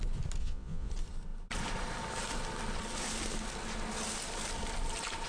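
Stuck car: a heavy low rumble, then after a sudden change a steady engine hum under dense crunching and crackling.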